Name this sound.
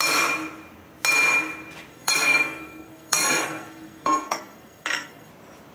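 hammer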